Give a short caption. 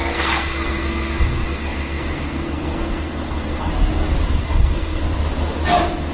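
Preserved JNR Class 9600 steam locomotive 49671, driven by compressed air, moving forward at walking pace: a hiss of air as it gets under way and a steady low rumble.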